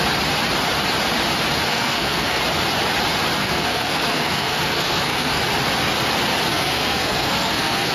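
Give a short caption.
A steady, even hiss that does not change, with no rhythm or separate knocks in it, like static or heavy rain.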